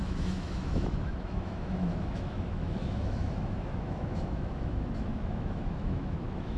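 Small city tram arriving at its stop: a steady low rumble, with wind on the microphone.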